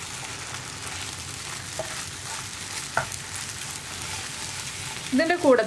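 Beaten egg frying with a steady sizzle in a non-stick pan while a wooden spatula stirs it, with two light ticks about two and three seconds in.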